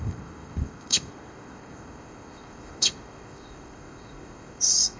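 Northern mockingbird fledgling calling: two short, sharp, high calls a couple of seconds apart, then a louder rapid burst of high notes near the end. Two low thumps in the first second.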